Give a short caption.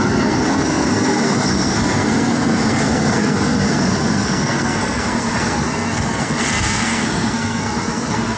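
Fuel tanker truck's diesel engine running as the truck moves slowly past.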